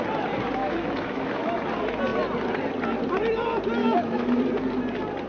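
Football stadium crowd: many voices shouting and calling over one another at an even level.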